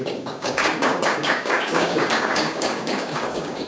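A small audience clapping, many quick claps overlapping into steady applause.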